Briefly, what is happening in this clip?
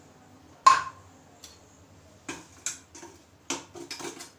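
Electric mixer grinder starting with a couple of short bursts.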